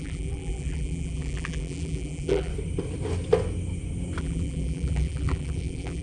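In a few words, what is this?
toy car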